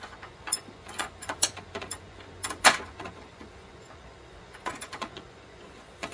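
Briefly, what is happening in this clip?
Irregular metallic clicks, taps and short scrapes of a long screwdriver working at a screw deep inside the housing of a Parkside PTK 2000 D3 table saw.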